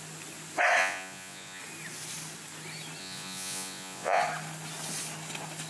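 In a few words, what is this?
dog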